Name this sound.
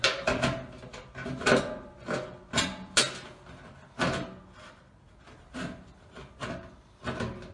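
tin snips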